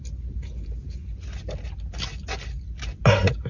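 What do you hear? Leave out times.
Close-up chewing and mouth noises while eating, with a plastic fork scraping and picking at food in a styrofoam takeout tray.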